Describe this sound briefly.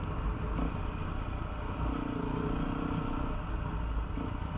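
Single-cylinder Suzuki trail bike engine running with the throttle rising and falling as it rides a rough dirt track, heard from on board the bike.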